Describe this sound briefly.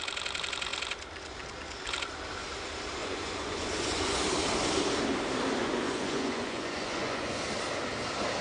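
M250 series Super Rail Cargo electric freight train passing close by.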